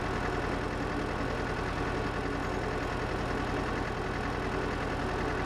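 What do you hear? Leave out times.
Tractor engine running at a steady speed, heard close up while it pulls a field roller over the soil.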